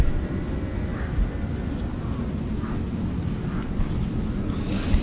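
Crickets trilling steadily in one continuous high tone, with a brief low thump right at the start.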